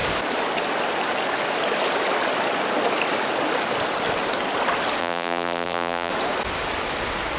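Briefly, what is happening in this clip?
Shallow rocky river flowing steadily over boulders and stones, a constant sound of running water.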